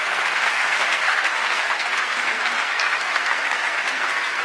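Large audience applauding steadily, the clapping thinning out near the end.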